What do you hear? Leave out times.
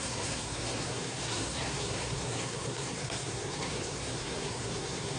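A steel spoon stirs pumpkin peel and cooked green gram in a hot black chatti, with a soft sizzle and scattered clicks and scrapes of the spoon against the pot. A steady low hum runs underneath.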